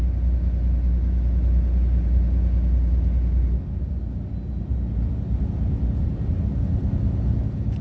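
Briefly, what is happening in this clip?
Interior noise of a Volvo 8500 B12BLE city bus cruising on a motorway: a steady low engine drone mixed with tyre and road noise.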